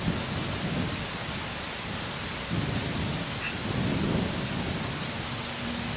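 Wind buffeting an outdoor microphone: low rumbling gusts that swell and fade in waves over a steady hiss.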